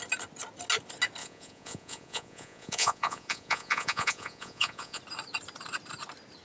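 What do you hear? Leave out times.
Galvanized iron pipe being turned by hand into a threaded 3-way connector.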